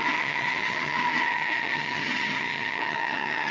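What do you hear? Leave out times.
A passenger train passing close by, its wheels rumbling on the rails, with a steady whine that slowly falls in pitch.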